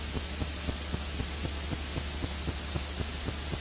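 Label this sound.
electrical hum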